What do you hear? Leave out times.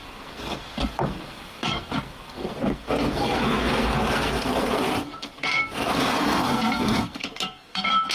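A long iron hook scraping around inside a clay earthen oven.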